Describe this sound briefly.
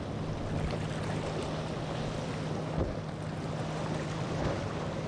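Boat engines droning as boats run through rough inlet water, with waves and wake splashing and wind buffeting the microphone.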